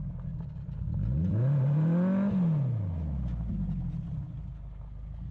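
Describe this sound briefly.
Engine of a custom tube-chassis car revving: a steady engine note.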